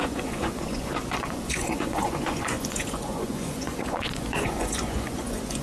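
Close-miked mouth sounds of a person chewing and eating spicy meat stew with rice: irregular chewing clicks and smacks, with a louder cluster about four seconds in.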